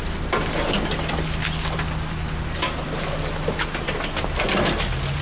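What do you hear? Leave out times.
Craftsman LT2000 lawn tractor being pushed by hand with its engine dead: tyres rolling over concrete.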